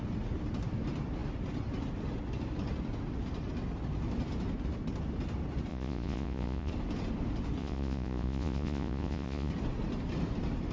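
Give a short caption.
Train running on rails with a steady rumble.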